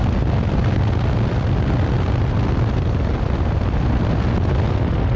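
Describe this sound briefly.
Honda S2000 CR's 2.2-litre four-cylinder engine running under hard driving through a cone course, buried in loud, steady wind buffeting on the microphone.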